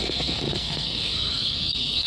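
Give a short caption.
A flock of young chicks peeping, many short high cheeps overlapping without pause.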